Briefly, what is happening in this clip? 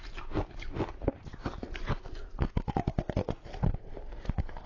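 Crushed ice being bitten and chewed close to a clip-on microphone: dense, rapid, irregular crunching.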